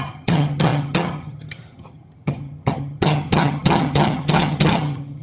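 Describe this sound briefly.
Repeated hammer blows on metal, in bursts of several strikes with short pauses between, as a small aluminium bush is driven out of a Porsche 964 rear suspension arm.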